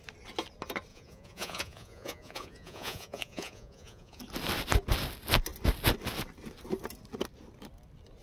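Small sticks and loose stones being handled and pushed into a hole in rocky ground. Irregular cracks, scrapes and knocks, busiest about four and a half to six seconds in.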